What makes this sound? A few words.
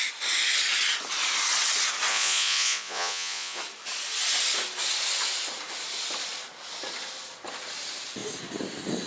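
steam locomotive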